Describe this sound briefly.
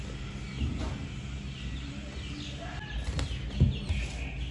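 Birds chirping in the background over a steady low hum, with a couple of soft knocks from a paperback manga being handled and set down on a desk.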